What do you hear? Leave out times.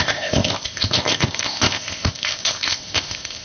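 Close-miked wet chewing and lip smacking on soft, fatty yellow stingray liver, with chopsticks clicking against the plate as the next piece is cut.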